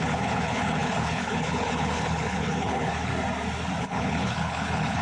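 Sonalika DI-50 RX tractor's diesel engine running steadily under load as it pulls a puddling implement through a flooded paddy field.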